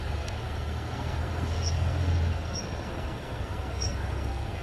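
Steady low rumble of moving river water, with faint short high chirps about once a second.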